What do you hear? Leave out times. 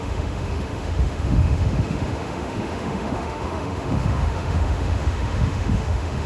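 Road traffic passing close by, the rush of a car's tyres and engine going by, over a low rumble of wind buffeting the microphone with occasional bumps.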